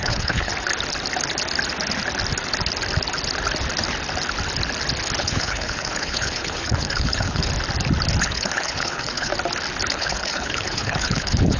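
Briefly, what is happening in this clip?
Spring water falling in a thin stream from a mossy bank into a pond, a steady trickling splash.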